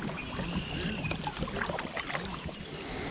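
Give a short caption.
Kayak paddle strokes swishing and dripping in the water, with wind buffeting the microphone.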